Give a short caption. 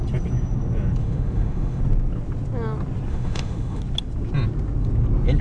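Car cabin noise while driving: a steady low rumble of engine and road.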